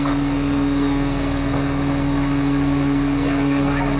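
Crane engine running at a steady speed, a constant even hum, while it holds a steel frame aloft on its hook.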